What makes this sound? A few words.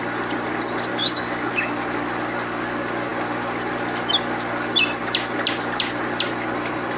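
bird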